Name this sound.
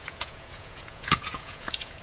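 chainsaw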